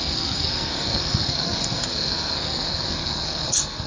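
Great Western Railway Class 800 bi-mode train running past as it pulls into the station: steady wheel and running noise with a steady high whine. Two faint clicks come about one and a half seconds in, and a short sharp squeal about three and a half seconds in.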